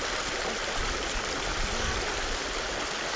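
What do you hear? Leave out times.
Creek water running steadily.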